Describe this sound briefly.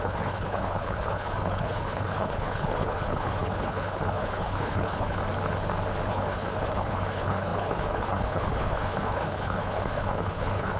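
Steady hiss with a light crackle, the surface noise of an old 1940 optical film soundtrack.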